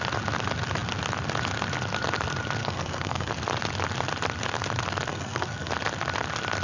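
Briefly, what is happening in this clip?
Freight train cars rolling slowly past in rain, with a steady low rumble under rain pattering and many sharp ticks.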